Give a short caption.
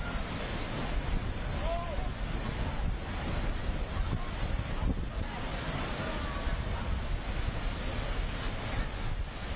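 Heavy sea waves surging over a rock shelf and flooding a natural rock pool, seawater rushing in and pouring back off the ledges in a steady roar of surf. Wind buffets the microphone.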